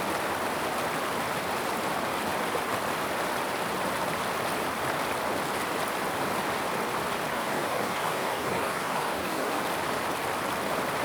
成功里, Puli Township, Nantou County - Brook
Brook, In the river, stream
Zoom H2n MS+XY